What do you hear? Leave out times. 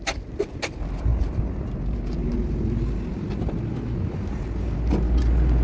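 A bricklayer's trowel knocking on fresh bricks, a few sharp taps scattered through.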